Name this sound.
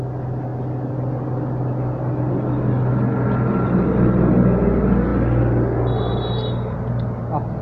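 vehicle engine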